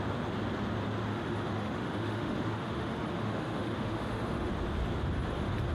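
Steady rumbling background noise with a low hum and no distinct events.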